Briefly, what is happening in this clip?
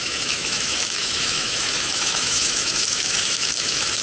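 Food frying in a hot Coleman cast-iron pan.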